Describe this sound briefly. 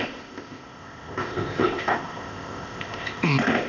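Metal caster-wheel frame parts of a sit-on creeper clanking and knocking against its plastic seat base while being fitted together: a handful of sharp, separate knocks.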